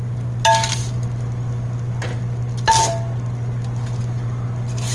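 Dishes and utensils clinking as food is plated: two sharp ringing clinks, about a second in and about three seconds in, with a few lighter taps near the end, over a steady low hum.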